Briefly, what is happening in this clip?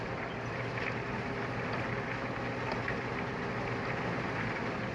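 Truck-mounted drum wood chipper running steadily while chipping a log fed through its spiked rollers, with a few short sharp cracks scattered through.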